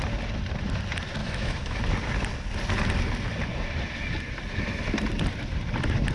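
Steady noise of a dog sled's runners gliding over a packed snow trail, with low wind noise on the microphone and scattered small clicks.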